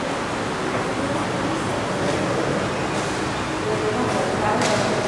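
Indistinct, muffled speech from a Mass in progress, faint under a steady rushing noise.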